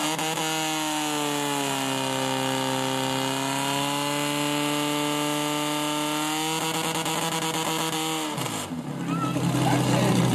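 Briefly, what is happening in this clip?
Portable fire pump's petrol engine revving up hard and running at high speed while it pumps water to the nozzles, its pitch sagging slightly under load.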